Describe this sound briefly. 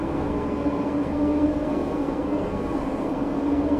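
Diesel engines of a Kubota M4D-071 tractor and a John Deere 333G skid steer running under load as the tractor tows the stuck skid steer.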